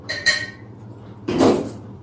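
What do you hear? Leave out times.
Drinking glass and other small items being handled.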